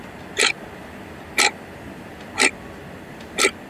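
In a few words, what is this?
clock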